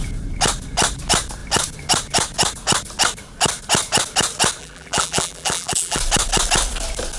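Airsoft rifle firing single shots in quick succession, about three a second and some twenty in all, as covering fire; the shooting stops about six and a half seconds in.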